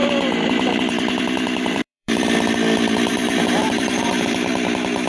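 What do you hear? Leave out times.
Petrol chainsaw ripping lengthwise through a log to cut it into planks.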